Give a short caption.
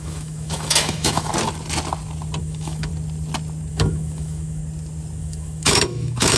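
Sharp metal-on-metal strikes.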